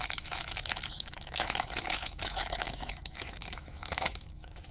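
Wrapper of a 2021 Topps Series 1 baseball card pack being torn open, with dense crinkling that stops a little before the end.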